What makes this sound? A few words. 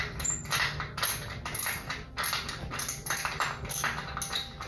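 hand scraping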